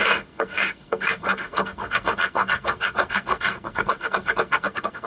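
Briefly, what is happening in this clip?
The coating being scratched off a scratch-off lottery ticket.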